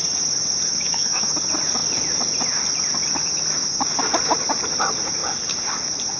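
Steady high-pitched chorus of insects, with chickens clucking over it: a few short clucks early on and a denser cluster about three and a half to five seconds in.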